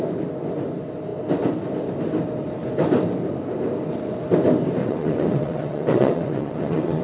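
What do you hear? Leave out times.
Kintetsu 1259 series electric train (Hitachi GTO-VVVF control) running.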